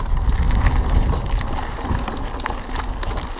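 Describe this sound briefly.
Mountain bike riding over a dry dirt and stone trail: the tyres roll over the ground and the bike rattles with scattered clicks over bumps.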